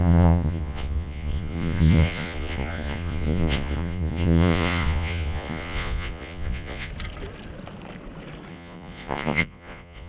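Wind buffeting the microphone over water sloshing in the shallows, easing off in the second half, with a sharp click near the end.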